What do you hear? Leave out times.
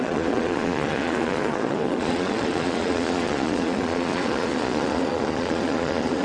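McDonnell Douglas DC-10 airliner's jet engines running as it rolls down the runway and taxis, a steady roar with a high whine. The sound shifts abruptly a few times, and in the later part a lower hum with several steady tones comes in.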